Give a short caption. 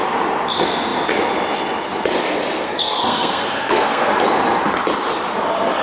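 Tennis rally on an indoor court.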